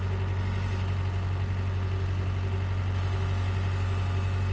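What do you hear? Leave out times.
Small tracked excavator's diesel engine running steadily.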